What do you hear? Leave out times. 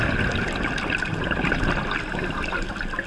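Scuba regulator breathing underwater.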